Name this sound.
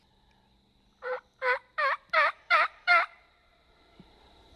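turkey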